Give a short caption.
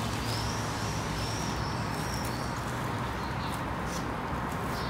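Steady low hum and background hiss of room ambience.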